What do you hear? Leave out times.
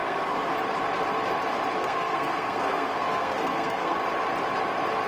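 Metal lathe running at a steady whine, its spindle turning a collet blank while a twist drill in the tailstock chuck drills the bore just under 6 mm. Three short sharp ticks break in along the way.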